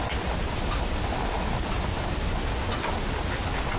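Steady hiss from the narration's recording, with two faint clicks, about a third of a second in and again near three seconds.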